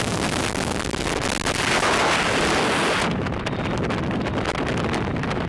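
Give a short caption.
Loud freefall wind rushing over the microphone, surging and easing.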